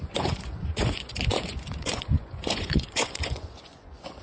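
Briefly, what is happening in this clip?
Footsteps crunching on a loose slate and gravel path at a walking pace.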